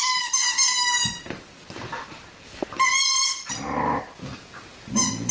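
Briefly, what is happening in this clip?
Border collie puppy 'singing': three runs of high, quick, gliding whines and yips.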